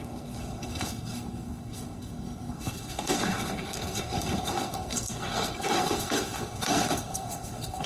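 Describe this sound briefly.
Knocks and rustling of things being handled on a worktable.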